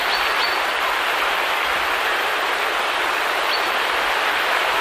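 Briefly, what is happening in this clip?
Waterfall pouring into a pool: a steady, even rush of falling water.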